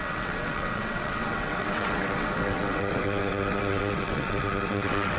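Ultrasonic cleaning tank running with its liquid circulating: a steady hiss from the water, with several held tones and a low hum.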